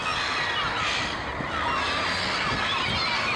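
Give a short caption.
A flock of large gulls calling all at once, a dense overlapping clamour that never breaks.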